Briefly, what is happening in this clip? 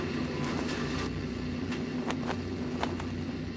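A steady low rumble with a droning hum, broken by scattered sharp clicks.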